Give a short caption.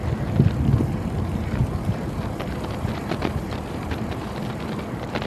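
Bicycle ride on tarmac.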